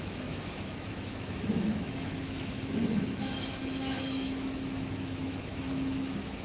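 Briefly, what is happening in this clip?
Steady din of panel-production machinery and conveyors on a cabinet factory floor.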